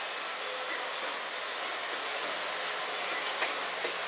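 KiHa 100 series diesel railcar running on the tracks, a steady mix of engine and rolling noise. Two sharp clacks come near the end.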